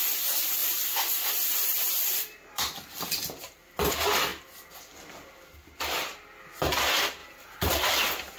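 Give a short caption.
A hand tool scraping and rubbing through wet mortar in a mixing pan.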